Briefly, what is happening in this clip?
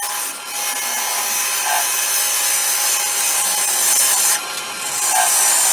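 Turning gouge cutting a spinning red carob wood vase blank on a lathe: a steady hissing scrape as shavings peel off, with a few short breaks where the tool lifts.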